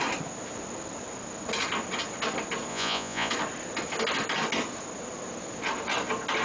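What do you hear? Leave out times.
Irregular clicks, taps and short bouts of metallic clatter from hand tools and parts being handled at an air conditioner's outdoor unit, over a faint steady high-pitched tone.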